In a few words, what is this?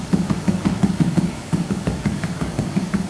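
breathing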